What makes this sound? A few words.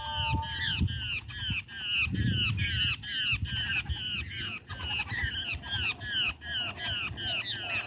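babbler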